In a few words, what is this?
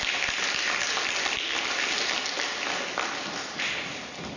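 applause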